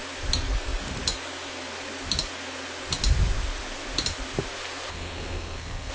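Computer mouse clicking, about five short clicks spread over a few seconds, over a steady recording hiss.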